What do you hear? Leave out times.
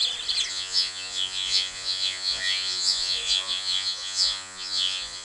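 Small birds chirping and singing continuously over a faint steady hiss.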